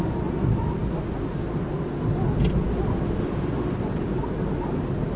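Steady low rumble of road and engine noise inside a car's cabin while driving in city traffic.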